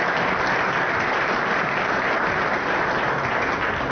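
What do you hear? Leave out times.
Audience applauding.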